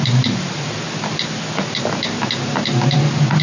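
iPad on-screen keyboard key clicks as a name is typed: faint short ticks, a quick run of about five at the start, a pause of about a second, then about eight more at an uneven pace.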